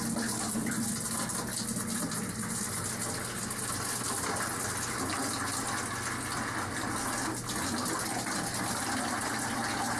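Water streaming from a washing-machine hose into a bucket and splashing steadily, with scattered short clicks. This is newly charged hydronic heating lines being purged of trapped air through a purge valve, run until the water comes clear with no air bubbles.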